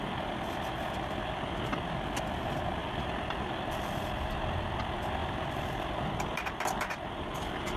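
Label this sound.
hammering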